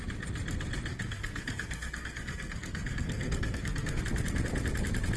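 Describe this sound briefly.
A boat's engine running steadily at low speed, with an even pulsing.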